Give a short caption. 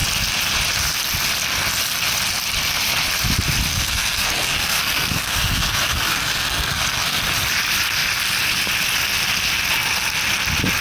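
Bacon frying in melted butter in a frying pan over a small wood-burning fire stove: a steady sizzle throughout, with a few soft knocks as tongs turn the rashers.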